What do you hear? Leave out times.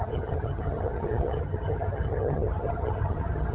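Class 66 diesel freight locomotive approaching with its engine running.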